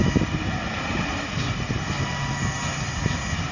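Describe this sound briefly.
Claas Xerion 4000 tractor and its hemp-mowing and conveyor machinery, with an accompanying tractor and trailer, running steadily at a distance.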